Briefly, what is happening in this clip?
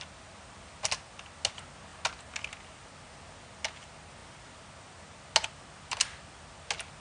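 Slow, irregular typing on a computer keyboard: single key presses, sometimes two in quick succession.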